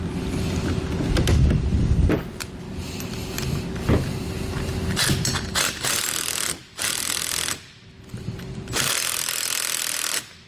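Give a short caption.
Cordless power tool with a 19 mm socket running a nut down on a bolt of a steel suspension bracket in several short bursts.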